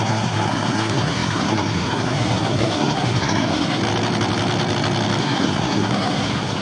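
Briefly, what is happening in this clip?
Top Fuel dragster's supercharged nitromethane V8 running loud and steady.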